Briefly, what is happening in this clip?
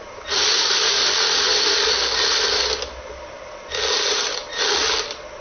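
Cordless drill-driver with a hex bit tightening the bolts on an injection-mold clamp's claws. It runs in four or five bursts.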